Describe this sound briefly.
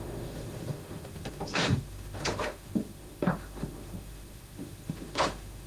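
A string of sharp knocks and thuds as a wooden door is opened and people come in.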